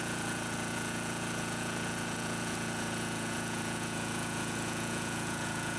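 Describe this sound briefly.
Tecumseh H30 3-horsepower single-cylinder side-shaft engine running at a steady speed.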